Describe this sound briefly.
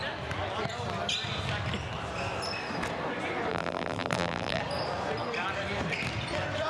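A handball bouncing repeatedly on a hardwood gym floor during play, with players' voices, echoing in a large hall.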